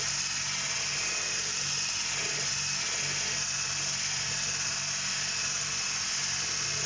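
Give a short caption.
Handheld electric whisk (a stick blender with a whisk attachment) running steadily while it whisks chocolate cake batter in a stainless steel bowl: a continuous high-pitched motor whine with a low hum beneath.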